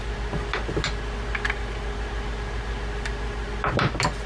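Light clicks from handling a small spinning fishing reel, then a louder clatter of several sharp metallic clinks about three and a half seconds in as a steel open-end wrench is picked up off the bench.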